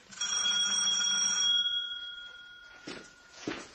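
A doorbell rings once, a single struck chime that slowly fades over about three seconds. A few faint knocks or steps follow near the end.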